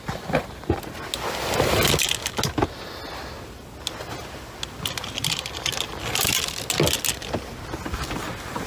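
Handling noises close by: scattered light clicks and rustling, with two louder bursts of rustling, about one and a half seconds in and about six and a half seconds in.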